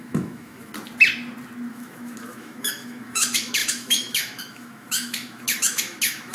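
Dog biting a squeaky toy, making short squeaks: a few spaced out at first, then about a dozen in quick succession over the last four seconds.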